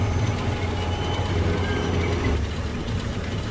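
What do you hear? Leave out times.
Crane engine sound running steadily with a low drone and mechanical noise.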